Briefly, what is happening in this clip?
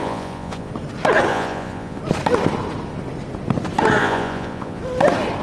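A tennis rally on a grass court.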